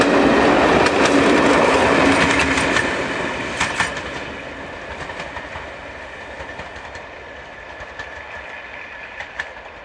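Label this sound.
diesel train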